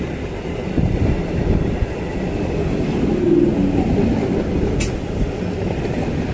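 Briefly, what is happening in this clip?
EMU local train running past close by at speed: a steady loud rush and rumble of steel wheels on the rails.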